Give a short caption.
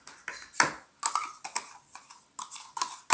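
A spoon scraping yogurt out of a plastic cup and knocking against the cup and a plastic mixing bowl: irregular short scrapes and taps.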